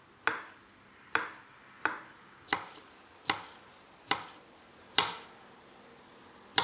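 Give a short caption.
Knife chopping food on a cutting board.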